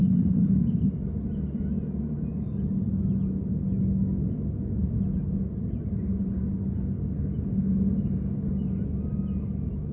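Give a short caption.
Bald eagles calling in rapid, short, high chirps over a steady low drone.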